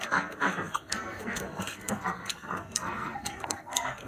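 Close-miked chewing of crunchy shredded fish mint (houttuynia) root, with crisp crunching clicks at about four a second.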